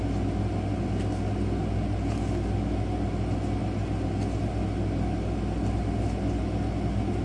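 Steady low rumble with a constant hum underneath, from a running motor or machine in the background, with a few faint light ticks now and then.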